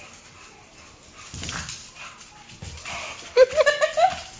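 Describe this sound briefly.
A pug scrambling across a hardwood floor after a laser dot.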